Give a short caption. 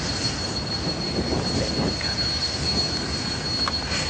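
Union Pacific 844, a 4-8-4 steam locomotive, moving slowly.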